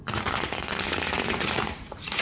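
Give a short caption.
A stiff new deck of Taco vs Burrito game cards being shuffled.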